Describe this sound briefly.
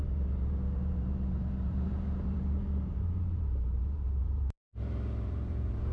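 Boosted truck's engine heard from inside the cab, running steadily under way.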